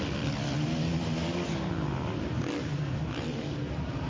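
Motocross race bike engines running and revving, their pitch rising and falling.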